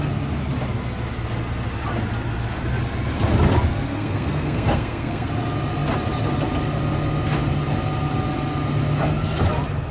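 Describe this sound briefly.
Garbage truck engine running steadily while it picks up carts and packs its load, with a whine that comes and goes.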